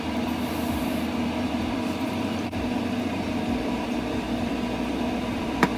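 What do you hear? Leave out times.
Chicken and Thai eggplant sizzling in a nonstick frying pan while a wooden spatula stirs them, with scattered taps and scrapes of the spatula against the pan.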